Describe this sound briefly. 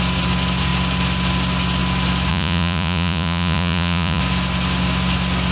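Old tractor engine running steadily as it powers a circular sawmill.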